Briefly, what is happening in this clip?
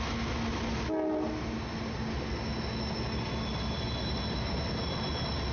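Norfolk Southern double-stack intermodal train passing close by, led by a GE Dash 9-40CW diesel locomotive: deep diesel rumble as the locomotives go by, giving way to the rumble of wheels on rail under the stack cars. High-pitched wheel flange squeal from the tight curve runs over it.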